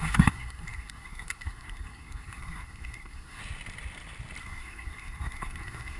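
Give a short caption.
Trek Remedy 8 full-suspension mountain bike descending a rocky downhill trail at speed: tyres rumbling and crunching over loose stones, with sharp knocks and clatter from the bike striking rocks, several louder ones spread through, and wind noise on the microphone.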